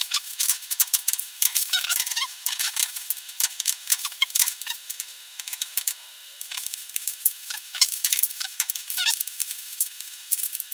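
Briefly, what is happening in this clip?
Plastic parts of a Rec Tek badminton net frame (black base pieces and blue tubing) being handled and fitted together: an irregular run of sharp clicks, knocks and rattles.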